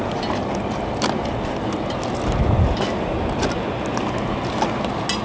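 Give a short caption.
Footsteps crunching irregularly on railway track ballast over a steady low rumbling noise.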